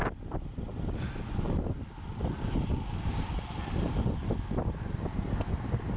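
Wind buffeting the microphone of an action camera riding on a racing bicycle at speed, a dense low rumble with a few sharp clicks.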